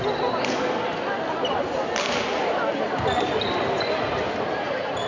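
Badminton rally: several sharp racket hits on the shuttlecock and short squeaks of shoes on the gym floor, over a constant murmur of spectator chatter.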